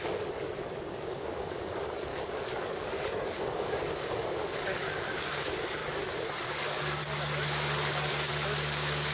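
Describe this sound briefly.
Motorised wooden river boat's engine droning steadily underway, with water rushing past the hull.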